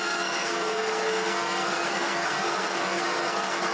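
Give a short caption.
Table saw running with no wood in the cut: a steady motor hum with a light hiss.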